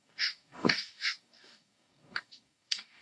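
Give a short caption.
A few short, soft sounds of breathing and body movement on a yoga mat.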